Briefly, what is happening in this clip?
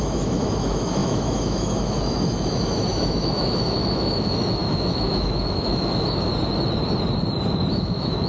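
Steady rumble of wind and road noise at a camera held above the roof of a moving off-road vehicle.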